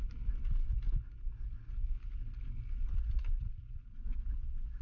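Mountain bike ridden fast down a dirt forest trail: wind buffeting the microphone in a steady low rumble, with the frequent clatter and knocks of the bike and tyres jolting over roots, twigs and bumps.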